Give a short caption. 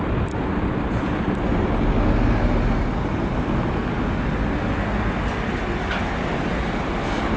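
Steady street traffic noise with buses' engines running by.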